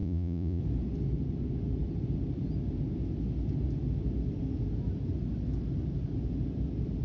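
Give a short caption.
Steady cabin rumble of an Airbus A320-family airliner in descent, heard from a window seat: engine and airflow noise, deep and even.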